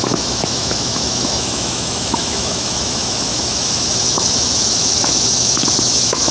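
Tennis balls being hit back and forth: sharp pops of racket on ball and bounces on the hard court every second or two. Under them runs a steady high-pitched insect drone.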